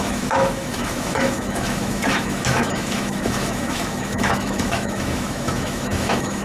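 Spatula stirring capsicum pieces through thick sauce in a non-stick wok, with irregular knocks and scrapes of the spatula against the pan, the loudest about half a second in.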